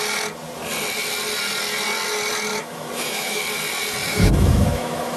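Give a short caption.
Gouge cutting a Siberian elm bowl spinning on a wood lathe: a steady, noisy scrape of wood being peeled away over the faint hum of the lathe, with two short breaks where the tool lifts off.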